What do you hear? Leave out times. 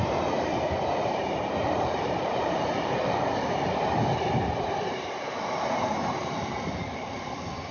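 Freight train of aggregate hopper wagons passing close by at speed: a loud, steady rumble and clatter of the wagons' wheels on the rails.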